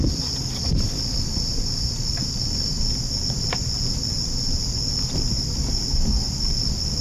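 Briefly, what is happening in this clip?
Steady high-pitched insect chorus in a Florida swamp, constant throughout.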